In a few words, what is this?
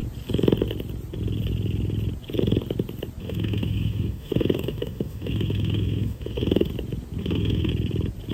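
cat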